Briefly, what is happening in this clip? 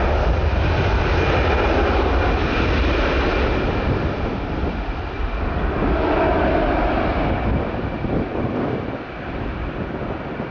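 Airbus A320 jet engines running at take-off power: a loud rumble and hiss with a steady high whine.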